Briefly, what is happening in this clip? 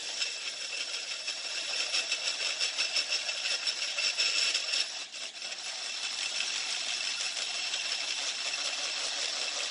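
Cordless drill driving a 3-inch hole saw through the centre of a cast-iron brake rotor: a loud, harsh, high-pitched metal-cutting noise.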